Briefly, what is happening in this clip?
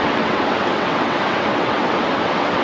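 Steady rushing of a river's current flowing past.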